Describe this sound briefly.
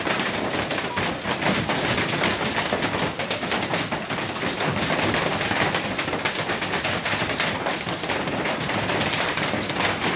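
Hailstorm: hailstones pelting down in a dense, continuous clatter of many small impacts.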